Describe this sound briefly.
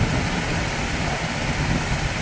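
Steady background noise with no distinct events: a low rumble under an even hiss, of the kind a room fan, air conditioner or distant traffic makes.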